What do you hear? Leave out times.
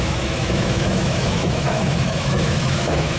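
Steam locomotive hissing steam steadily while it stands on a turning turntable, over a low steady hum.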